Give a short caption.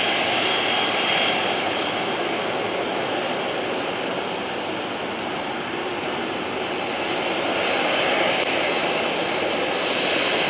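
Boeing 767-300ER's twin General Electric CF6-80C2 turbofans running at taxi power: a steady jet rumble with a thin high fan whine, slowly growing quieter as the airliner taxis away and turns.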